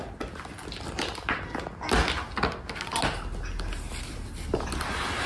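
Fabric travel bag rustling and crinkling as a cat shifts and sniffs inside it and a hand handles the bag, with scattered light taps and one sharper knock about two seconds in.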